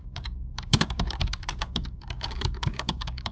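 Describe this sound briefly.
Rapid, irregular clicking and tapping like fast typing, over a low steady hum.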